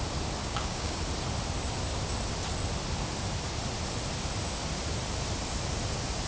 berlin wall of sound-east of flausszinsee. j.dickens160909